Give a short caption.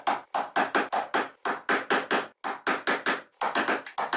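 An electric drill boring into wood in three long bursts.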